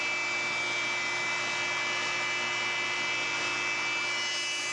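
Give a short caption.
Wide belt sander running with a wooden board feeding through under the sanding belt: a loud, steady rough sanding noise. A set of high whining tones sits over it most of the time.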